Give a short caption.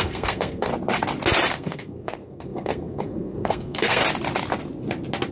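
Plastic keycaps being pried and popped off a computer keyboard: irregular sharp plastic clicks and snaps, with handling rustle between them.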